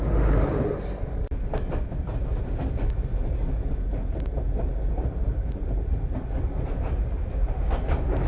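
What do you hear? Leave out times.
Passenger train coaches passing close by, their wheels clattering over the rail joints over a heavy rumble.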